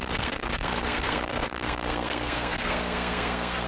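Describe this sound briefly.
Loud steady hiss of static on an analog FPV drone's video-link recording, cut by a few short dropouts.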